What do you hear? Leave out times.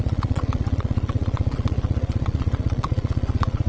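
Steady engine hum from a vehicle pacing alongside, with the regular clip-clop of a Missouri Fox Trotter mare's hooves on asphalt.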